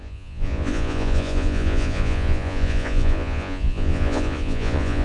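Mountain bike rolling fast down a loose, dusty dirt trail: steady tyre and rolling noise with scattered clicks and knocks from the bike over small rocks, and wind rumble on the microphone. The noise picks up after about half a second.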